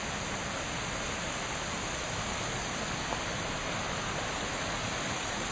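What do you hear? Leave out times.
Mountain river rushing over a rocky bed, a steady even noise of flowing water.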